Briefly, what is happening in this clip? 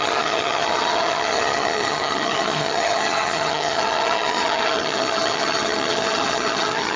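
Home Hero robot vacuum running.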